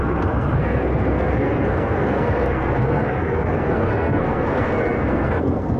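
Loud, steady rumbling roar with no distinct events. Its upper range changes abruptly about half a second in and again about five and a half seconds in, as at edits between recordings.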